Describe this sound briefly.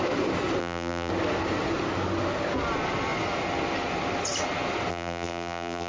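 Kintetsu 1230 series electric train heard from on board.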